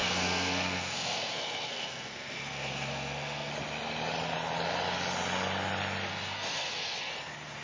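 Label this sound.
vehicle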